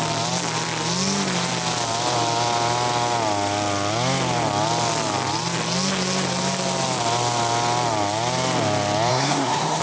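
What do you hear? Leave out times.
Zenoah BCZ261 brushcutter's 25.4 cc two-stroke engine running at high revs, its pitch wavering up and down over and over as the saw-type nylon cutter head is swept through tall grass.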